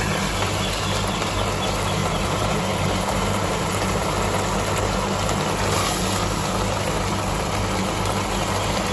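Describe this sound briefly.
Thick onion-tomato paneer gravy simmering and bubbling in a pan on the stove, over a steady low hum.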